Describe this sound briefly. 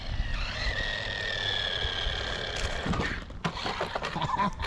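Brushless electric motor of a 1/16 scale RC car whining through rising and falling pitch as it is driven fast over asphalt, with a hiss of tyres on the road.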